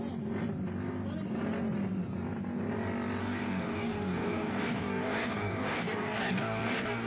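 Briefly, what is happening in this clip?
A racing engine revved over and over close by, its pitch rising and falling with each blip, with short sharp cracks here and there among the revs.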